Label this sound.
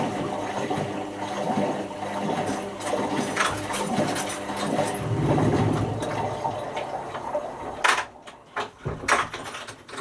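washing machine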